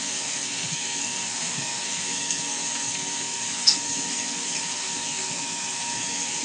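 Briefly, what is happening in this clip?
Vacuum pump for the CNC router's vacuum table running with a steady hiss and a faint hum.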